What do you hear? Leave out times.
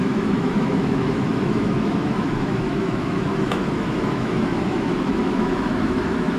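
Turbocharged Honda four-cylinder engine idling steadily.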